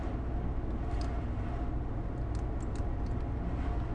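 Steady low background hum with a few faint, short clicks scattered through, from a computer keyboard and mouse as shortcut keys are pressed.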